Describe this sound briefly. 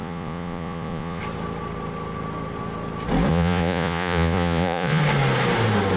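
A cold 2007 Ford Focus SE hatchback's four-cylinder engine, heard at the tailpipe. It idles steadily.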